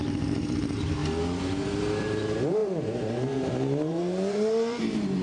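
Motorcycle engine revving hard, its pitch climbing over several seconds with a sharp dip and recovery about halfway, then falling off about five seconds in.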